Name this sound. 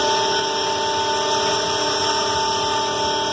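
RC helicopter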